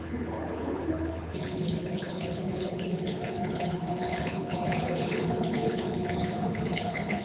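Running water splashing steadily, starting abruptly about one and a half seconds in. Before that there is a low steady hum.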